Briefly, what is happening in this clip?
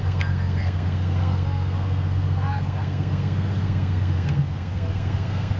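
Cabin sound of a 2002 MCI D4000 coach bus underway: a steady diesel engine drone with road noise.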